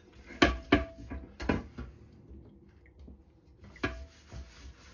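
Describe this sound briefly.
Kitchen tap water running over a large ribbed grill plate in a sink while it is scrubbed, with about eight sharp knocks and clatters as the plate and brush bump against the sink.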